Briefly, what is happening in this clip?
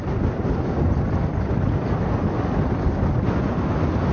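Wind buffeting the camcorder's microphone: a heavy, irregular low rumble with a hiss above it.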